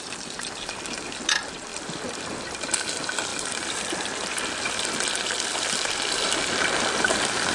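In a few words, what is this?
ocean waves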